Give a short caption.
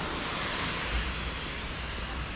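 Street traffic on rain-wet pavement.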